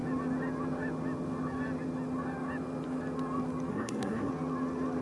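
A flock of Canada geese honking, many overlapping calls all through, over a steady low hum.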